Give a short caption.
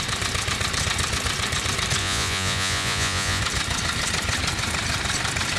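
YOSHIDA Type D 2.5 hp single-cylinder stationary farm engine running steadily, belt-driving a straw rope making machine.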